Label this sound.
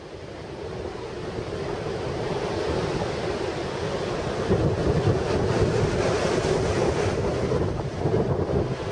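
ocean surf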